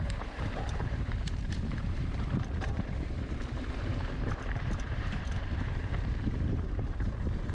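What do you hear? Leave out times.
Steady wind rumble on an action camera's microphone while mountain biking on dirt singletrack, with scattered clicks and rattles from the bike over the rough trail.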